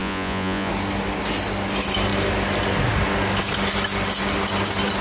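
Repair-shop background: a steady low hum, joined a little past halfway by a scatter of light metallic clinks.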